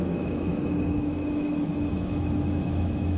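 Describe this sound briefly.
Steady high jet whine and rumble of airliners on an airport apron, with several held whining tones over a low rumble.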